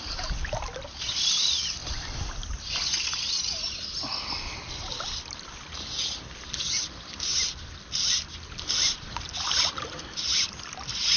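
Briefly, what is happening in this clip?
Fly line being stripped in by hand on a streamer retrieve.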